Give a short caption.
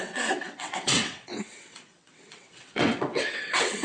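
Knocks and thumps in a small room, with short bits of voices between them.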